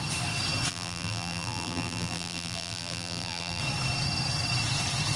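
Outdoor forest ambience: a steady high insect drone holding two pitches, with a few faint chirps and light clicks over it.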